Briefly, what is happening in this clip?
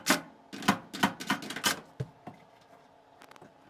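Bursts of scraping and rapid clicking as screws are backed out and the dryer's sheet-metal and plastic front panels are worked loose, several times over.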